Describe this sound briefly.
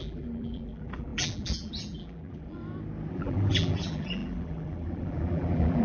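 Baby monkeys giving short high-pitched squeaks.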